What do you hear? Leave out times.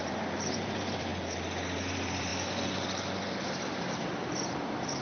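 Road traffic.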